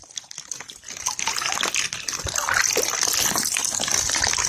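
Rain falling on a lake surface: a dense patter of drops over a steady hiss, fading in over the first couple of seconds.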